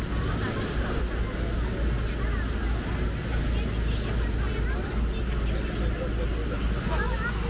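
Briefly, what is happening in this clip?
Busy city street sound: passersby talking among themselves over a steady low rumble of traffic.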